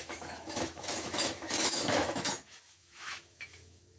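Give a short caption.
Metal hand tools clattering and clinking as they are rummaged through in a plastic tool tray, in irregular clusters of knocks with short pauses between.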